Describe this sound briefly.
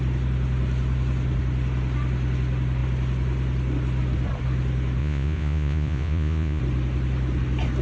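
Boat engine running steadily: a constant low drone with an even hum.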